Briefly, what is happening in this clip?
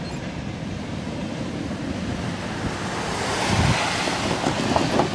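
Freight cars rolling past over the rails with a steady clatter and a few heavy thumps from the wheels. After an abrupt change, an approaching passenger train's horn sounds four blasts.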